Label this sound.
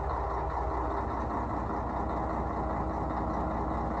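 truck engine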